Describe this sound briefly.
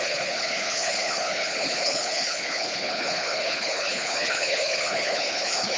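Several radio-controlled on-road cars racing on an indoor track: a continuous high whine of their motors and drivetrains, overlapping pitches sliding up and down as they accelerate and brake.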